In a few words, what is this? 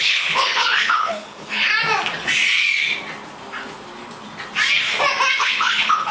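baby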